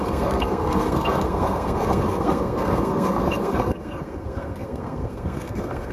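Wind rumbling on the microphone and in the trees, a steady low noise that drops off abruptly about three and a half seconds in, with a few faint high chirps.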